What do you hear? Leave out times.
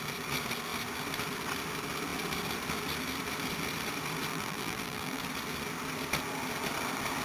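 HO-scale model train running on its layout, heard up close from a car on the moving train: a steady mechanical whir of the locomotive's motor and wheels on the rails. It grows slightly louder over time.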